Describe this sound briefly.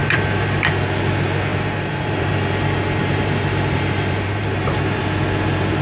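Steady hum of the space station's cabin ventilation and equipment fans.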